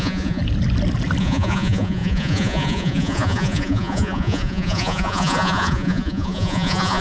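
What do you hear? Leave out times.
Steady low rumble of river ambience with faint, indistinct voices.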